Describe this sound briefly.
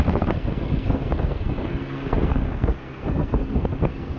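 Small motorboat's engine running steadily while underway.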